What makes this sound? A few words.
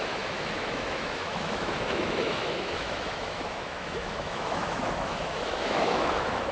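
ocean waves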